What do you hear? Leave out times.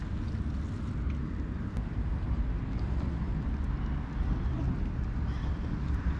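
Steady low rumble of wind buffeting the microphone, with a few faint ticks.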